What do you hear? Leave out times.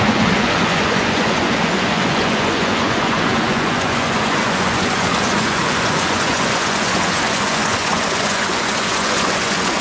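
Forest stream running full in the rainy season, its water tumbling down the slope in a loud, steady rush.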